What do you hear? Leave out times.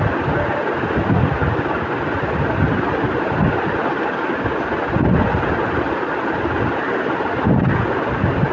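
Steady hiss of a fish curry simmering in a wok, with irregular soft knocks and scrapes as a spoon and spatula work through the fish to pick out the bones.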